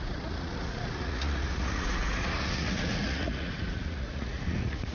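City street traffic: cars passing close by with a steady low engine rumble and tyre noise, one passing car swelling louder about two seconds in and fading again.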